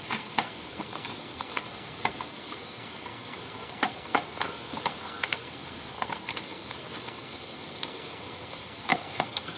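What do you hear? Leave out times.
Scattered sharp plastic clicks and taps at irregular intervals as a Simplex horn strobe's plastic housing is handled and pushed up into place against its mounting.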